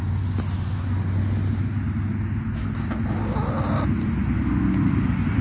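A steady low engine hum runs throughout, with a few faint clicks over it.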